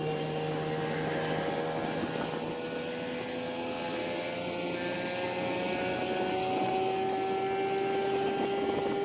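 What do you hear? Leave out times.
Small outboard motor pushing an 8 ft jonboat at full speed: a steady, high engine drone whose pitch creeps slowly upward as the boat gathers speed, with wind and water rush beneath it.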